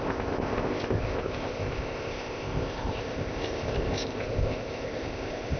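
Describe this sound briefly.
Steady low rumble of a car driving slowly, heard from inside the cabin.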